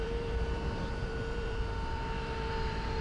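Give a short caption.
Hydraulic power unit of a truck's wing body whining steadily as it raises the wing, over a low rumble.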